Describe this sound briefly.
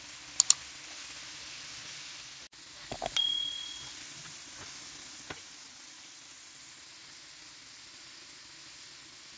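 Cornflour-coated prawns deep-frying in hot oil.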